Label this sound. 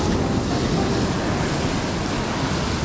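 ocean waves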